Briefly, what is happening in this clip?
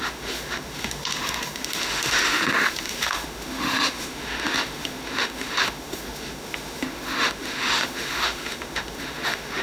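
Biting and chewing a packed cornstarch block: irregular soft crunches and crackles.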